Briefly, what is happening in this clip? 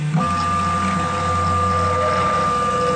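Prusa MK3S 3D printer running while ironing the coins' top layers: a steady machine whine from its motors.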